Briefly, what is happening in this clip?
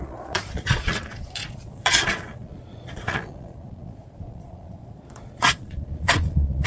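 Kitchen knife chopping fresh herbs on a steel tray.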